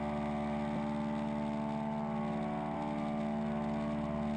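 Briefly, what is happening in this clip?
De Havilland Canada DHC-2 Beaver's Pratt & Whitney R-985 radial engine and propeller running steadily at take-off power through the take-off run and climb-out.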